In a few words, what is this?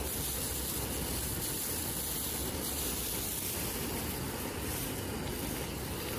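boiling water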